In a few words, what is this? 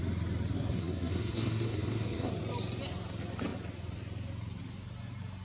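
engine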